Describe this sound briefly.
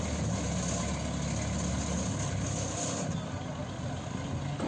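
Diesel engines of two mobile hydraulic cranes running steadily under load as they lift an overturned truck. The engine note shifts a few times as the operators work the lift.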